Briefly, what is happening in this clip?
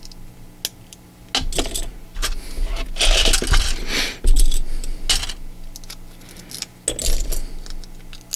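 Small plastic Lego pieces clicking as they are snapped together, in scattered sharp clicks.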